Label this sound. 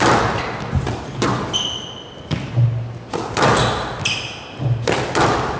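squash ball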